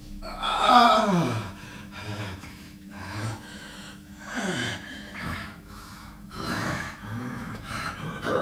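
A man's gasping breaths and groans as he acts out a painful werewolf transformation, with a long moan sliding steeply down in pitch about half a second in and another falling groan about four and a half seconds in.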